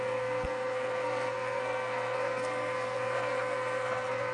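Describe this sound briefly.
Steady whine of a small electric blower drawing gas through a wood gasifier during start-up, with one strong constant tone over a low hum.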